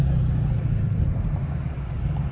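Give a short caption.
Mercedes-AMG C63's 4-litre twin-turbocharged V8 (M177) heard from inside the cabin while driving, through a stock exhaust with no valves, which is loud all the time.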